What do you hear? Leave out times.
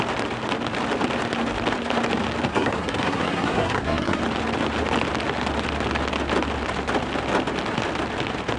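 Heavy rain falling on a car window: a dense, steady patter of individual drop hits.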